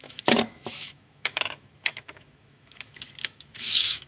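Hard plastic clicks and knocks from a washing-machine door lock switch and its wires being handled and picked up off a table, with a short rustle near the end.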